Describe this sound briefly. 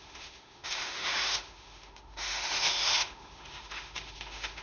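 Rhythmic hand strokes of an abrasive rubbing back and forth on the knife, each stroke a short scraping rasp.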